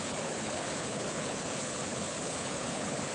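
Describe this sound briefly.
Big Thompson River in flood, pouring over and off the edge of a submerged road bridge: a loud, steady rush of water that never lets up.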